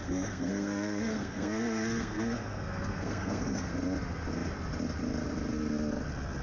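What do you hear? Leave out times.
Dirt bike engine under hard riding, its pitch rising and falling again and again as the throttle is opened and closed, with brief dips between bursts of revs.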